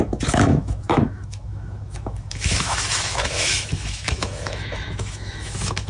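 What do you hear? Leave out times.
Paper being handled on a cutting mat: sheets of patterned paper are slid and smoothed down by hand.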